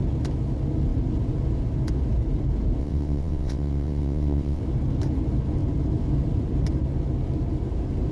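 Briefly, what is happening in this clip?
Steady low rumble of engine and tyre noise inside a vehicle's cab at highway speed.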